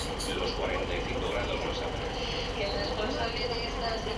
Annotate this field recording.
standing in a front of an old, cluttered convenience store with some basic goods. radio playing. Old lady coming out form the store surprised and uneasy seeing a man pointing a recorder in her direction. asking some questions. car departing. (sony d50)